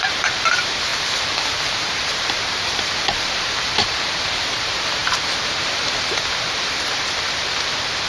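Steady hiss of outdoor background noise with a few sharp clicks: three close together in the first second, then one about three seconds in and another about four seconds in.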